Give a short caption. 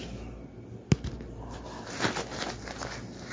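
Disposable diaper being handled and fastened: faint irregular plastic rustling and crinkling, with tearing of the tape tabs and a few light sharp clicks.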